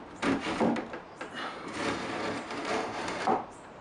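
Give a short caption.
Hand-held edge-banding trimmer shaving overhanging veneer edge banding off a plywood edge: a series of short scraping strokes.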